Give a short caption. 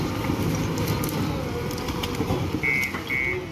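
JCB 3DX backhoe loader's diesel engine working hard as the machine pushes and levels soil.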